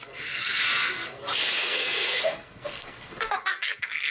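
Birthday candles being blown out: two long puffs of breath, the second louder and longer, about a second apart. A few sharp clicks follow near the end.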